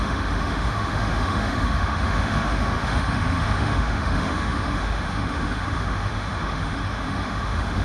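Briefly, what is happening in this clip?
Motorcycle engine running on the move with wind rushing over the bike-mounted microphone.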